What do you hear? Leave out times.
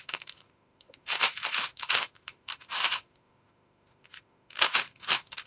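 Witeden 3x3x9 puzzle cube being turned by hand.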